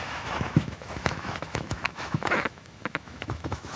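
Handling noise as a camera is picked up and set down on a surface: rustling with a string of small knocks and clicks, thinning out to a few scattered taps after about two and a half seconds.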